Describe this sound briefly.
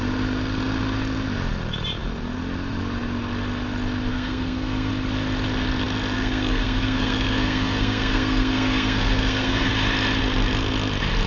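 Motorcycle engine running at cruising speed, its note dipping and climbing back a few times as the throttle changes. Wind rumbles on the microphone at road speed.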